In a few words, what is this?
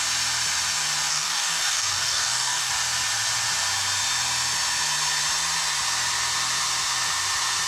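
hair dryer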